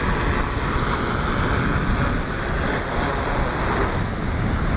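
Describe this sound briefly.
Wind rumbling across the microphone over the wash of surf on the beach.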